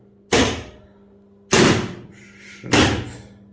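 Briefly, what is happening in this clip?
Large AC contactors on a tower crane control panel clacking as they pull in and drop out, switched from the crane's push-button pendant: a series of sharp clacks in irregular groups.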